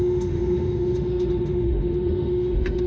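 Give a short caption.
Cabin noise of an Airbus A320neo slowing on the runway after landing: a steady low rumble with a steady whine over it that sinks slightly in pitch.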